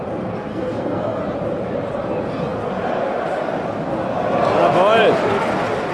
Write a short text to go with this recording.
Chanting Football Fans at the Match Cologne vs. Bochum (2:0)